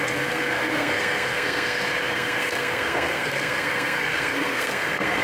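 Steady hiss of a stovetop burner under a pan of milk heating toward a boil, with a few faint touches of a silicone spatula stirring it.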